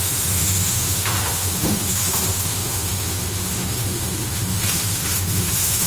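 Lobster tails searing flesh-side down on a hot teppanyaki griddle: a steady sizzle with a few faint ticks.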